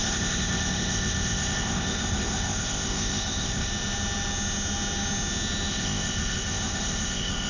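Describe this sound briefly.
Cabin noise of a tandem-rotor CH-47 Chinook helicopter in flight.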